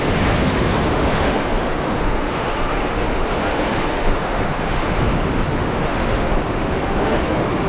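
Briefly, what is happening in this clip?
Gulf surf breaking and washing up on the beach, rising and falling, with strong wind buffeting the microphone and adding a low rumble.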